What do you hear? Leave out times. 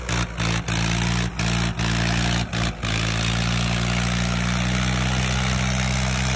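Diesel engines of two farm tractors, a Swaraj 855 FE and a John Deere, running hard under heavy load while pulling against each other on a chain.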